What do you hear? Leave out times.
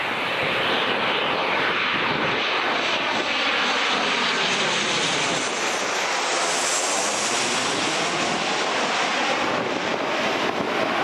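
Boeing 737-800's CFM56-7B turbofan engines passing low overhead on final approach to land.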